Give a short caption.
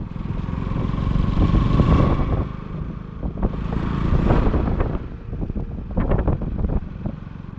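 Vehicle running over a rough, broken dirt road.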